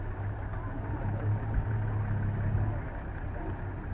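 Safari vehicle engine idling steadily nearby, a low hum that grows a little louder in the middle.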